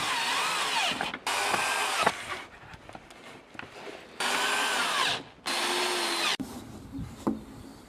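Cordless drill running into a small wooden box in four short bursts, its motor pitch dipping and recovering as the bit loads in the wood. A few light knocks follow near the end.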